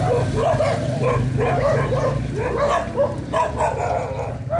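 A dog yapping and whining in a quick run of short calls, about two or three a second, over a steady low hum.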